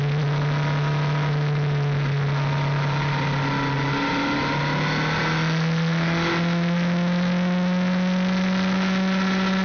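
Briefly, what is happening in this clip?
Motorcycle engine at high revs recorded onboard at speed, a steady drone that rises slowly in pitch over a rush of wind noise.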